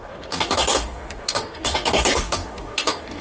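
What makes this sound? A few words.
clock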